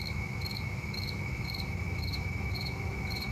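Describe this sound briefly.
Night insects, crickets.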